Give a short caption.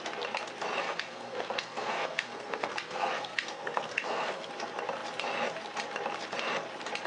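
Metal shaper running, its ram stroking back and forth as the tool takes cuts across a metal blank held in the vise, with a mechanical clatter repeating on every stroke.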